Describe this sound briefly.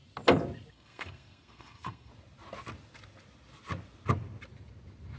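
Metal tools and engine parts clinking and knocking as they are handled and lined up during a water pump replacement. The knocks are irregular.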